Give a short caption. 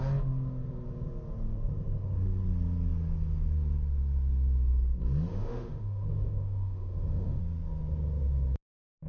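Hyundai HB20 1.0 three-cylinder engine heard from inside the cabin, its exhaust cutout valve open, pulling through the gears. The pitch climbs and falls again and again as the driver accelerates, shifts and lifts off.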